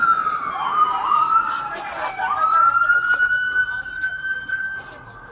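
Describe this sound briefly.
Police car siren wailing in slow rising and falling sweeps, with a couple of quick dips in pitch.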